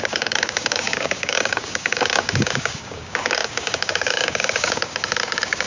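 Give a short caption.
Plastic toy dump truck pulled over dry rice stubble: a dense, rapid clatter and crackle of its wheels and the straw.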